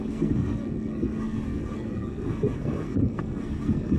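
Motorized outrigger banca's engine running with a steady low hum, with a few light knocks and clicks as a spinning reel is worked.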